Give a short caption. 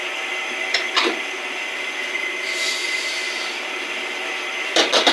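A person moving about a small room and handling things.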